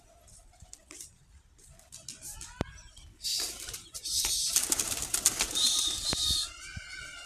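Domestic pigeons cooing softly, with a louder rustling noise from about halfway in that lasts some three seconds.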